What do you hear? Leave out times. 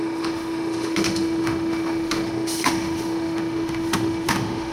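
Plastic cable boxes and routers being picked up, turned over and set down on a steel shredder top, giving scattered clicks and knocks.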